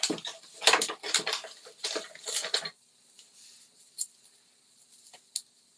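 Crackly rustling and clicking as a roll of glue dots on its paper backing strip is handled and unrolled, then it drops to a few faint ticks about two and a half seconds in.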